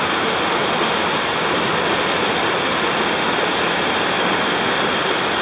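Steady, even hiss of stream water running through rocks, with no other sound standing out.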